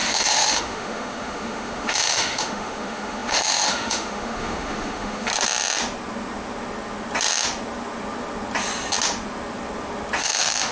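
Hobart MIG welder arc crackling in seven short bursts, each under half a second, one to two seconds apart, as a patch is tacked into a rusted steel floor pan. The arc is eating away the thin old metal rather than fusing it, with the voltage still set too high.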